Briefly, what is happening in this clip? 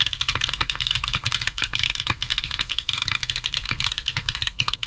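Typing on a mechanical keyboard with stock, unlubed Zenclack Turbulence hyper-tactile switches in an aluminium-plate Vertex Arc 60 with plate foam and GMK keycaps.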